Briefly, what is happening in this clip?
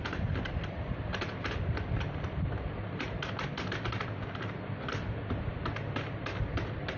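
Plastic keys of a children's toy laptop clicking as they are pressed by a parrot's beak and a person's fingers: irregular single clicks and quick clusters of clicks.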